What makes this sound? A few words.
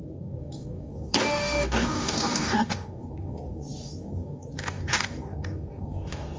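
label printer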